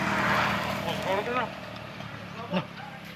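A motorcycle engine passing close by, its hum swelling to a peak about half a second in and then fading away.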